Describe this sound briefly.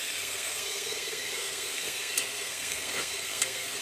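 Electric hand mixer running steadily at medium speed, its beaters whisking foamy egg whites in a stainless-steel bowl, with a few faint ticks.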